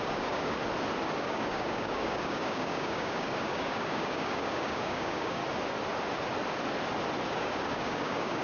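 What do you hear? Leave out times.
Steady rushing noise of surf breaking below the sea cliff, even and unbroken.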